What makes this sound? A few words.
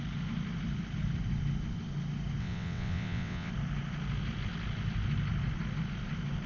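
golf club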